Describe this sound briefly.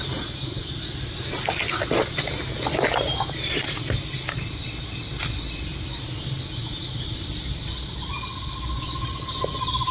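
Insects droning steadily.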